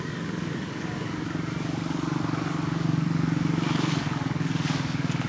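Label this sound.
engine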